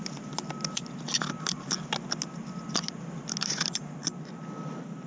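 Handling noise close to the microphone: irregular small clicks and rustles of hands and clothing on a shotgun, the last sharp click about four seconds in, over a faint steady hum.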